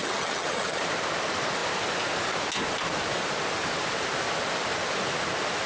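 Steady rushing of a small brook, with a sharp click about two and a half seconds in and a fainter one just after.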